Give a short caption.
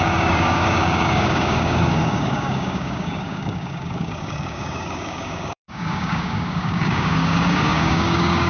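Diesel tractor engines running hard under heavy load while hauling an overloaded trolley.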